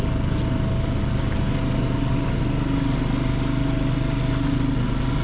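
Small outboard motor on a dinghy running at a steady, even pitch.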